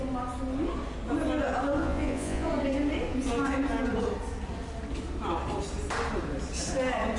ITÜ Architechture bldg survey, Corridor 3
sonic survey of 18 spaces in the Istanbul Technical University Architecture Faculty